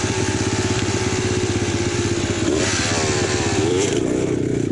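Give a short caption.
The single-cylinder four-stroke engine of a 2020 Apollo RFZ Open 125cc pit bike running while it is ridden along a rough trail, its revs rising and falling with the throttle.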